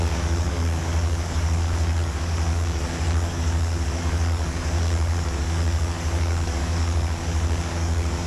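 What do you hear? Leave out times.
Multirotor drone's electric motors and propellers running steadily, heard from a camera mounted on the drone itself: a loud, even hum with several steady tones over a hiss.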